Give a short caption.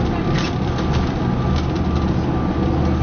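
Interior of a Neoplan USA AN459 articulated diesel transit bus: the engine idles at a stop.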